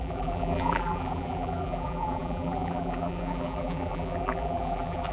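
A siren wailing, its single tone slowly falling in pitch and then rising again near the end, over a steady low hum.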